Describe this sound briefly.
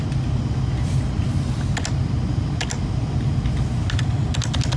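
Keys of an HHKB Professional 2 with lubed Topre switches being pressed in runs of a dozen or so keystrokes with short pauses between, over a low steady hum. The alpha keys sit on stock 45 g domes, and the modifiers and spacebar on heavier, about 60 g, BKE Redux domes.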